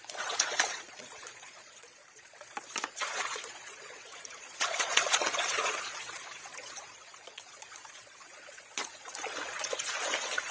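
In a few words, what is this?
water splashing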